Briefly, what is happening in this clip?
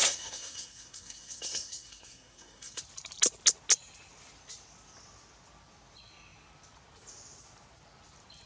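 Outdoor tree-canopy ambience.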